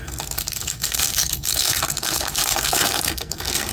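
Foil wrapper of a trading-card pack being torn open and crinkled by hand: a dense, crackling rustle that grows louder through the middle and stops just before the cards come out.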